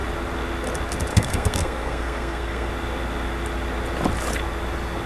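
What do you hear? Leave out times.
Computer keyboard being typed on in three short bursts of clicks, over a steady hum.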